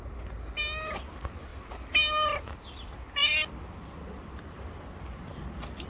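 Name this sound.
cat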